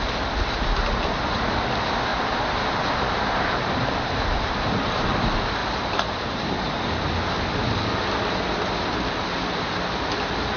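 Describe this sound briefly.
Steady rain falling, with a few sharp drip ticks.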